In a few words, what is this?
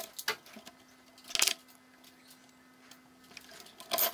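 wood blocks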